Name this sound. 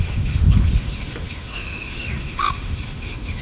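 bird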